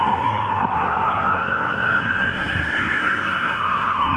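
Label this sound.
siren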